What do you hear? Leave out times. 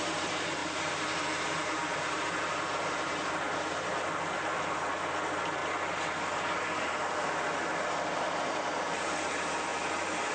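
High-pressure water jetting: a reciprocating plunger pump running steadily under the hiss of a water jet driven through a rotating pipe-cleaning nozzle inside a pipe.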